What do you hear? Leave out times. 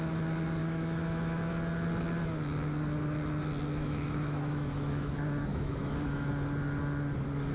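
Benelli Tornado motorcycle engine pulling at highway speed, heard from the rider's seat: a steady engine note that climbs slowly as the bike accelerates.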